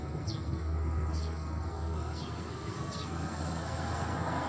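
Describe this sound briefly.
A motor vehicle passing.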